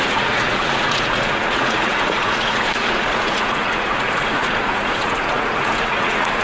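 Steady rain falling: an even hiss with scattered faint ticks of drops.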